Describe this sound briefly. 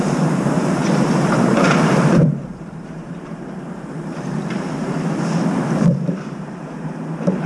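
Outdoor city background noise with traffic from the street below.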